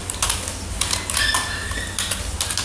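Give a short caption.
Typing on a computer keyboard: a dozen or so irregular keystroke clicks, some in quick pairs, over a steady low electrical hum.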